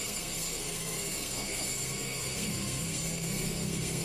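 Gas welding torch flame hissing steadily as it heats an aluminium alloy strip. A low hum runs underneath, stronger in the second half.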